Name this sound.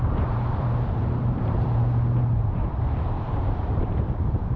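wind noise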